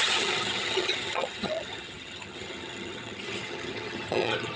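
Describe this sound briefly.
Water poured from a steel tumbler into a hot kadhai of ghee-fried rice.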